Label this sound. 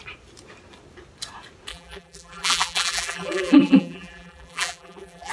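chewing crisps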